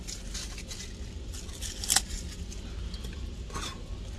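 Light clicks and crinkling from food packaging being handled while eating, with one sharper click about two seconds in, over a low steady rumble.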